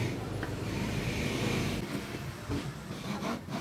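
Kitchen knife slicing grilled squid on a wooden chopping board, with a few short knocks of the blade on the board in the second half, over a steady low rumble that eases about halfway through.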